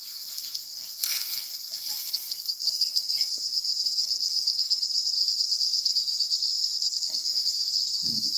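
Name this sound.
insects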